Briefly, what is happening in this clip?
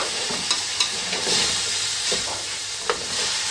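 Chopped vegetables and meat sizzling as they are stir-fried in a metal pot over a gas flame, the first stage of making tonjiru (pork miso soup). Chopsticks and a wooden spatula scrape and click against the pot now and then.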